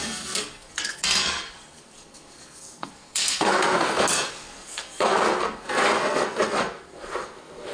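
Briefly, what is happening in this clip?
Metal straightedge and sheetrock being handled and shifted on a workbench.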